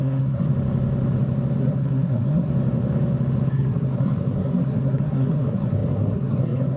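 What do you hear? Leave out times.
Nissan S14 Silvia drift car's engine revving up and down through a drift.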